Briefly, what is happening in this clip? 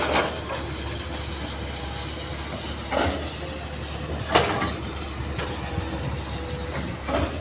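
Hitachi hydraulic excavator working as it loads soil into a dump truck, with a diesel engine running throughout.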